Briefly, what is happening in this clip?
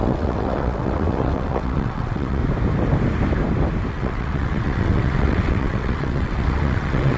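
Strong wind buffeting the microphone, with water rushing and splashing as sailing dinghies and windsurfers plane through choppy, wind-blown waves. The sound is a steady, gusty rush that rises and falls throughout.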